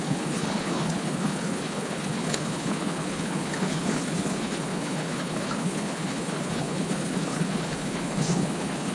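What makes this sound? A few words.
fishing tackle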